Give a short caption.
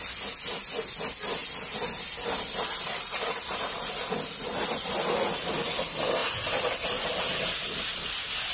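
Pressure washer jet hissing steadily as high-pressure water blasts against a truck's tyre and wheel rim.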